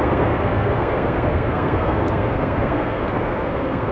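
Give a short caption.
Low, steady rumble from a moving ship, engine and wind noise together.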